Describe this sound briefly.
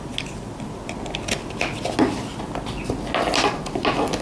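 Irregular light clicks and knocks from a small plastic headlamp and its USB charging cable being handled on a desk.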